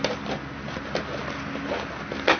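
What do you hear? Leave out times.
Light handling noises: scattered sharp clicks and rustling.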